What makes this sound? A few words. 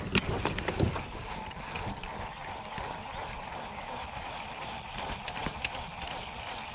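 fishing reel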